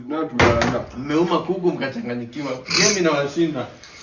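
A plastic bottle, partly filled with liquid, flipped into the air lands on a table with one sharp knock about half a second in, amid voices.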